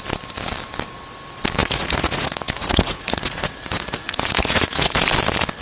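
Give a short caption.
Handling noise: a rag rustling, with scattered small clicks and knocks as skateboard wheels and hardware are handled and a first aid kit box is rummaged through.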